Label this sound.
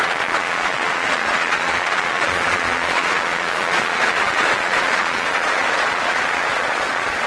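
crowd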